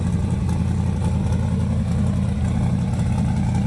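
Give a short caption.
Twin-turbocharged 1963 Chevy Nova SS drag car's engine running at a loud, steady idle as the car rolls slowly, its note shifting slightly a few times.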